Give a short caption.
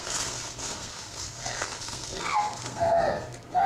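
Paper food wrappers crinkling and rustling as they are handled.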